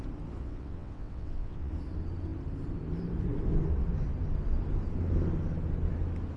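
Wind buffeting the microphone, an unsteady low rumble that gets stronger about halfway through.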